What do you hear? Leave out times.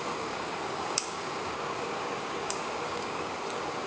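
Steady fan-like noise of a ventilation fan, with four short, sharp clicks scattered through it.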